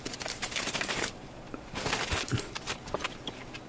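Thin foam packaging sheet rustling and crackling as it is pulled off a plastic TV stand leg, in soft irregular crinkles.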